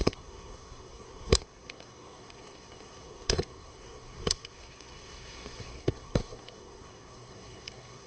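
About seven sharp clicks and knocks at irregular intervals, over a steady hiss with a faint steady whine.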